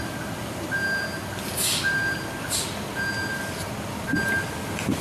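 A vehicle's reversing alarm beeping steadily, about one beep a second. Two sharp knocks come about three and a half and four and a half seconds in.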